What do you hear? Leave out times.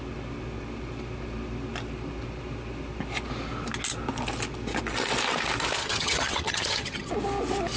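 Rummaging by hand in a cardboard box of sewing machine needle packets and loose needles.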